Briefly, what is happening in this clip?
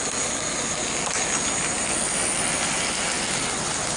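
HO-scale model trains running on sectional track: a small electric motor hum and wheel rumble with scattered clicks as the wheels cross rail joints.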